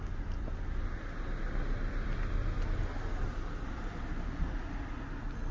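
A car passing on the road: tyre and engine noise that swells about a second in and fades again, over a steady low traffic rumble.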